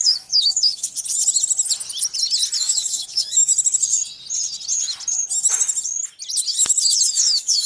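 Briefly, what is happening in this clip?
Bird-lure recording of konin sunbirds calling excitedly: dense, rapid high-pitched twittering in long runs broken by short pauses, with a few lower swooping notes mixed in.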